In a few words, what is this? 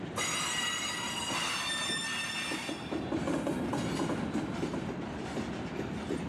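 freight train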